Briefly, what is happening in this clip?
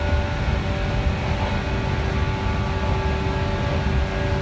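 Cabin noise of an IR Ishikawa Railway 415 series electric train under way: a steady low rumble from the wheels and running gear, with a faint even hum of several tones running over it.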